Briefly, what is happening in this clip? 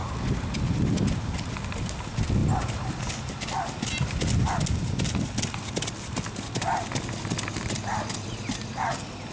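Horse's hoofbeats on a gravel lane as it is led in hand, a series of irregular thuds and small clicks.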